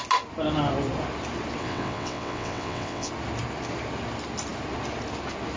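A metal spoon clinking sharply against a ceramic bowl three times as salad is scooped out, followed by soft eating sounds with faint scattered clicks of utensils.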